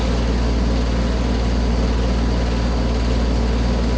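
Steady low electrical hum with a faint even hiss: room tone, with no distinct handling sounds.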